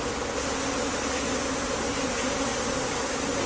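Honey bees buzzing in the air around an opened hive: a steady, even drone from many bees at once, the colony stirred up by the hive being opened.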